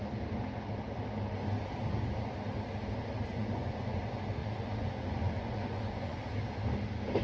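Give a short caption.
Steady running noise of an Sr1 electric locomotive at speed, heard from inside its cab: wheels rolling on the rails together with the locomotive's machinery.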